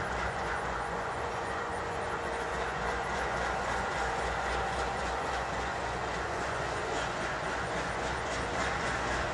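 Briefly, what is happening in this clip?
CSX diesel freight locomotive and its loaded grain hopper cars rolling slowly toward the listener around a curve.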